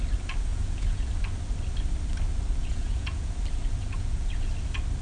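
Contact lens solution dripping slowly from a squeezed plastic bottle into a small plastic measuring spoon: faint, irregularly spaced ticks roughly every half second to second, over a low steady hum.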